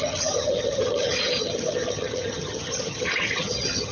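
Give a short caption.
Shallow stream trickling and flowing over a steady high insect drone.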